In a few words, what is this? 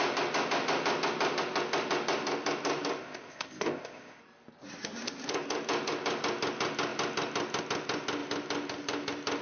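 power hammer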